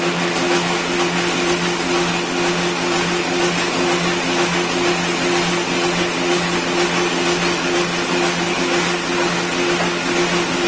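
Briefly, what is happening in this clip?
Motor-driven noodle dough sheeting machine running steadily, its rollers pressing the dough sheet and winding it onto a wooden rod.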